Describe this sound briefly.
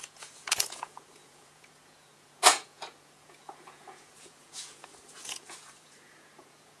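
Irregular clicks and knocks over a faint steady hum.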